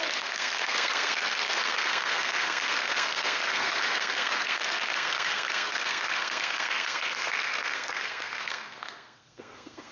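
Audience applauding a choir: dense clapping that starts suddenly just after the singing ends, holds steady, and dies away near the end.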